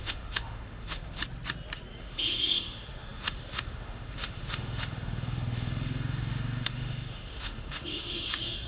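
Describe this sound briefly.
Kitchen knife chopping green chillies on a wooden chopping board.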